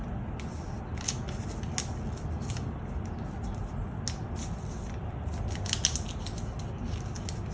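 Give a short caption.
Origami paper rustling and crinkling as it is folded and creased by hand, in scattered short crackles.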